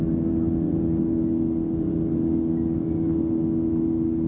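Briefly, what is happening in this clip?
Boeing 737-300's CFM56-3 turbofan engines at full takeoff thrust during the takeoff roll, heard inside the cabin: a steady drone with several held tones over a constant low rush.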